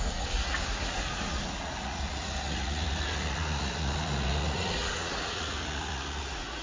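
Road traffic on a wet street: car and van engines running past, with tyre hiss on the wet road. A low engine hum builds to its loudest about four to five seconds in, then fades.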